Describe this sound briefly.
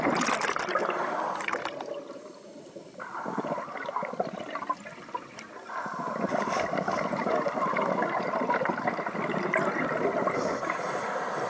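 Scuba diver's exhaled bubbles rushing from the regulator underwater, in long surges broken by several short quieter gaps between breaths.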